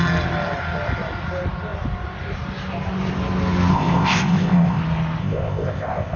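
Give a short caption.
MG club race cars passing one after another on the circuit, the engine sound swelling and falling in pitch with each car going by, about four passes in all.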